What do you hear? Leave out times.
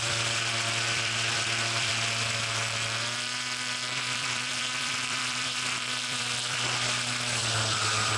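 A T-28 model airplane's motor and propeller whining steadily, heard from a camera mounted on the plane. The pitch steps up and down several times as the throttle changes. A rush of wind noise over the microphone sits over it all.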